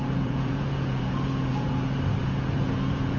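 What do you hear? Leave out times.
Isuzu Erga city bus heard from inside, its diesel engine humming steadily at idle.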